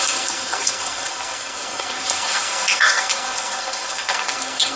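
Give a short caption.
Masoor dal pakora batter deep-frying in hot oil in a steel kadhai: a steady sizzle, with sharp pops and crackles as more lumps of batter are dropped in.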